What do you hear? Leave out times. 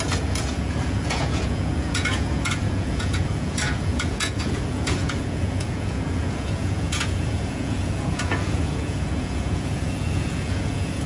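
Metal wok ladle scraping and clattering against a carbon-steel wok as fried Hokkien mee noodles are stirred and scooped out, with irregular sharp scrapes and knocks over sizzling and a steady low rumble.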